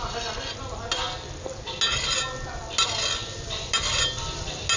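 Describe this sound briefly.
Roti canai and eggs frying in oil on a flat griddle with a steady sizzle.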